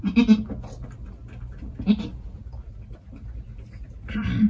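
Angora goat doe giving three short, low, quiet calls about two seconds apart, the soft calls a doe makes to her newborn kids just after kidding.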